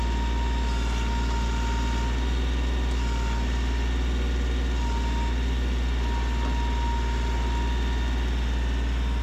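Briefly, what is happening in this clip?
Tractor engine running steadily at constant speed, with a thin high whine that comes and goes in short stretches.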